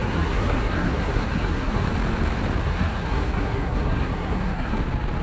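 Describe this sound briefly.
Inline-four engine of a Kawasaki Z900 motorcycle running at highway speed under heavy wind noise on the microphone.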